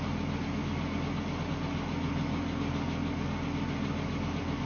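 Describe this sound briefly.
A steady low hum with a faint hiss over it, unchanging throughout; no snoring breaths stand out.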